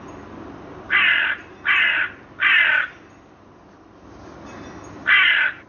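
Crow cawing: three harsh caws in quick succession, then a single caw near the end.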